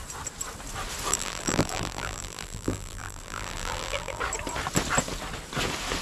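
A German shepherd whining briefly about three and a half seconds in, amid scattered knocks and rattles.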